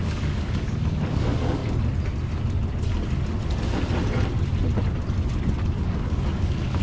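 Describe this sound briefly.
A sailboat's inboard diesel engine idling steadily at low revs.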